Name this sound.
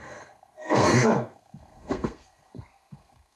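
human voice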